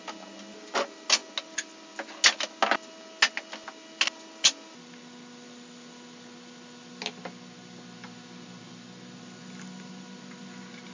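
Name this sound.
hammer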